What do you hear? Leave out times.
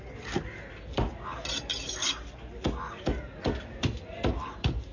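A knife chopping through fish on a cutting block: a few separate strikes.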